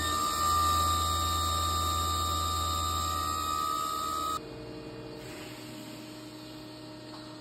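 1997 Fadal 15-XT CNC vertical machining centre's spindle running at speed with a steady whine over a low hum, then shut off about halfway through, the sound dropping suddenly to a quieter hum that fades as the spindle winds down.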